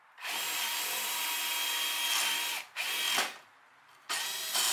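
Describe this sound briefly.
Cordless drill running a hole saw into a wooden block. A couple of short starts come first.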